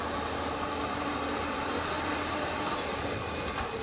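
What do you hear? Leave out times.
Hydraulic excavator digging: the diesel engine runs steadily, with a tone that swells and dips now and then as the hydraulics take load.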